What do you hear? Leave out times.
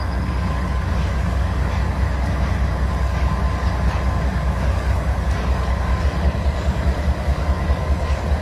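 Freight train of loaded coal hopper cars rolling past, a steady low rumble with a faint, held wheel squeal.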